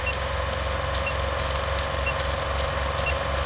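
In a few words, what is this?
machine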